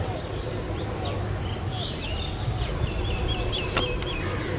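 Outdoor ambience of small birds chirping and calling, with a quick run of repeated notes about two and a half seconds in, over a steady low rumble. A single sharp click about three and a half seconds in.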